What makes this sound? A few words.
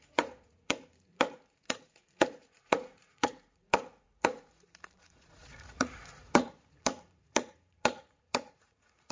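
knife chopping wood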